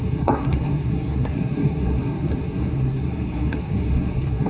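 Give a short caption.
A steady low mechanical hum, with a few light, sharp clicks of kitchen utensils against crockery or the pan.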